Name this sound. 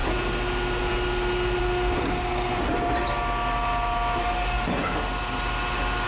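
machinery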